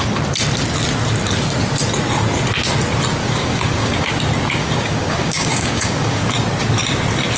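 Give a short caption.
Close-miked chewing with the mouth closed: irregular wet mouth clicks and smacks, a few of them sharply louder, over a faint steady low hum.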